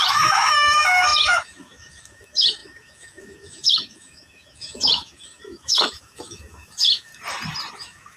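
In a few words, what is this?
rooster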